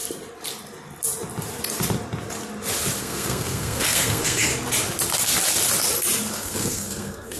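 Close-up eating sounds: chewing mouthfuls of shawarma and picking pieces off the flatbread wrap by hand, with small clicks and a louder crackly rustling stretch in the middle.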